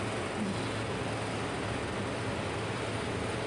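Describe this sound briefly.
Steady urban background noise: a low hum under an even hiss, with no distinct knocks or clanks.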